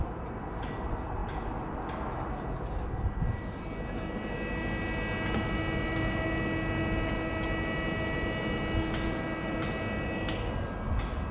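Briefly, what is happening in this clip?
Wind buffeting an action camera's microphone high on a steel tower crane, with knocks and clanks of hands and boots on the mast's steel ladder and rails.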